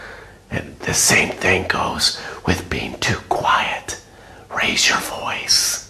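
A man whispering a few quiet, breathy phrases, starting about a second in.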